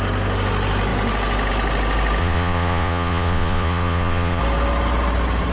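Longtail boat's engine running steadily under way, a constant low drone.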